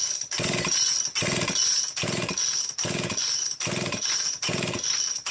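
Homelite Super XL-925 chainsaw's recoil starter pulled over and over, about eight quick pulls, each spinning the two-stroke engine through its compression stroke against a compression gauge in the spark-plug hole, so the engine does not fire. The saw is low on compression, reading only 56 pounds partly warmed up.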